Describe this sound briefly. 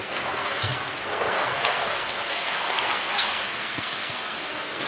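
Water splashing and running around a polar bear in its pool, a steady wash of sound, with a few short high chirps.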